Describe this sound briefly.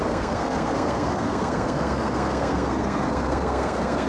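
Steady rushing of a shallow river flowing over gravel and stones, an even, unbroken water noise.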